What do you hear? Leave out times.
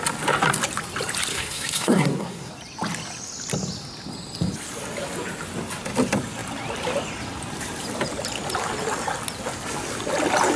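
Canoe paddling on a river: paddle strokes dipping and splashing, water running and trickling around the hull, with a few sharper knocks.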